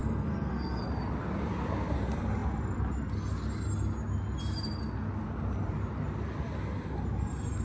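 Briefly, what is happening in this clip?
Outdoor street ambience.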